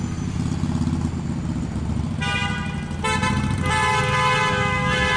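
Busy city street traffic: a steady rumble of engines, with car horns honking from about two and a half seconds in. Several horns of different pitches are held together near the end.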